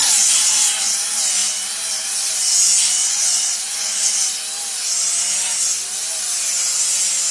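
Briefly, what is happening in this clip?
Angle grinder with a sanding disc abrading the edge of a solid-wood tabletop.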